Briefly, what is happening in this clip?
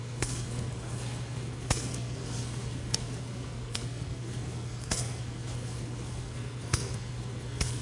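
Scissors snipping the stems of an ivy houseplant.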